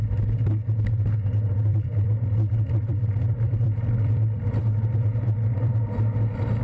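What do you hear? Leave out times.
Loud, steady low rumble of a bicycle ride on a wet city street, heard through a handlebar-mounted GoPro Hero 2, with buses, a truck and taxis moving close alongside.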